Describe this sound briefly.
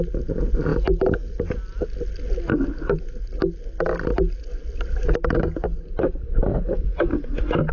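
Underwater sound picked up by a camera in its housing: water sloshing and churning with a steady low rumble, and many irregular sharp clicks and crackles throughout.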